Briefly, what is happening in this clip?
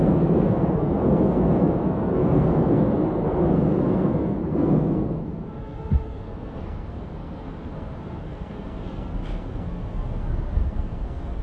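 A train passing on the elevated railway viaduct overhead.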